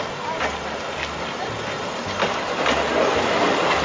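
Billard A 150 D diesel railcar rolling slowly past, its wheels clicking irregularly over the rail joints over a low, pulsing engine rumble, growing louder as it comes close.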